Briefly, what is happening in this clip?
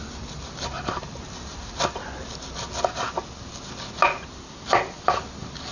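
Kitchen knife chopping a white onion on a wooden cutting board: a long run of quick light taps.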